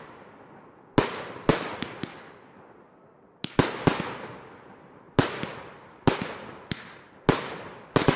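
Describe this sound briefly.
Fireworks display.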